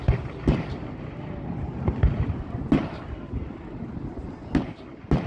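Aerial firework shells bursting: about seven sharp bangs at uneven intervals, several close together in the first second and a pair near the end.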